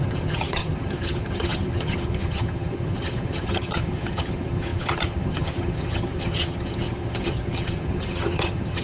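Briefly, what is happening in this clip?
A stack of 2017-18 Panini Hoops basketball trading cards being thumbed through by hand, one card at a time, with sharp snaps of card edges at irregular intervals. A steady low hum sits underneath.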